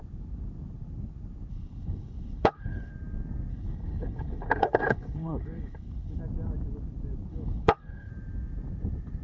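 Two sharp shots from a PCP air rifle, about five seconds apart, over steady wind rumble on the microphone.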